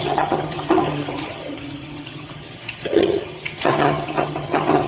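Metal spoon stirring and scraping against an aluminium kadai as grated coconut, garlic and cumin seeds roast in a little coconut oil, with a light sizzle. The scrapes come as irregular clicks, busier in the second half.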